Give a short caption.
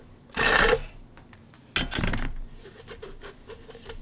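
Power drill with a spade bit boring through the bottom of a plastic bottle.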